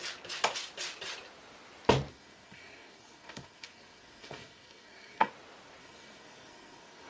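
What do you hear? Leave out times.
A flat sharpening stone rubbed back and forth on a wet flat surface: runs of gritty scraping strokes, one run quick and even, with a few single sharp knocks in between.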